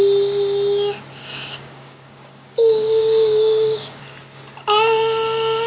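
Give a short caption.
A young girl singing the alphabet slowly: four long held notes with pauses between, the last two a little higher and the last one longest.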